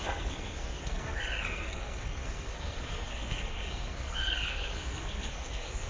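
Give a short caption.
Steady low rumble of outdoor noise with faint rustles and steps from a herd of red deer hinds moving about on the forest floor.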